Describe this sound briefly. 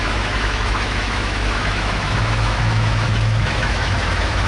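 Steady hiss of running, splashing water.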